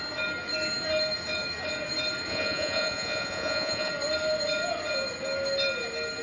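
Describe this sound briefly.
Temple bells ringing continuously during the aarti, a dense metallic clangour with several steady ringing tones.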